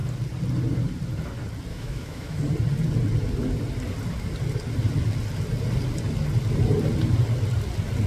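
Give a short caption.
Steady rain falling.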